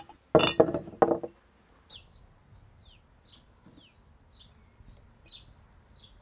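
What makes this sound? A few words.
rooster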